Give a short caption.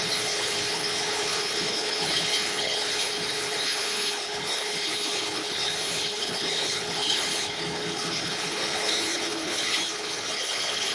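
Handheld electric grinder fitted with a small carving bit, running steadily while cutting feather grooves into wood; its whine wavers in pitch as the bit bites in and eases off.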